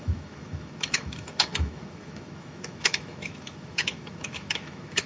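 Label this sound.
computer keyboard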